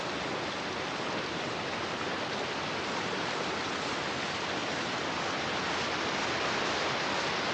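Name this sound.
rushing water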